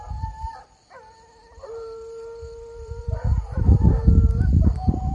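A pack of American hunting hounds baying in long drawn-out howls, several voices overlapping at different pitches with short breaks, as they give tongue on the hunt for wild boar. A low rumbling noise comes in from about three seconds in and grows louder near the end.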